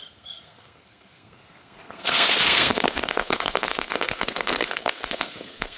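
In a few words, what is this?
firecrackers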